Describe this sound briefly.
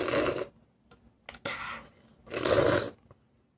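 A child slurping porridge straight from the bowl.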